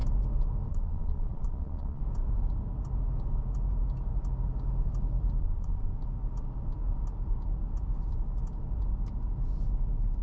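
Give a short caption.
A 2021 Toyota Fortuner's 2.7-litre naturally aspirated four-cylinder petrol engine and road noise on the move, a steady low rumble.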